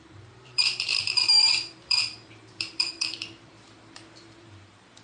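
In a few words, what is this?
electric buzzer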